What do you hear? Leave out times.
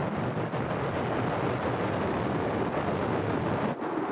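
Loud, steady rush of wind over the microphone of a skier going fast downhill in a tuck.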